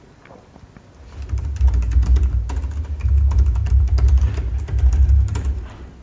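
Typing on a computer keyboard: a quick, uneven run of keystrokes that starts about one and a half seconds in and goes on for about four seconds, each stroke a short click over a dull low thud, as a terminal command is typed and entered.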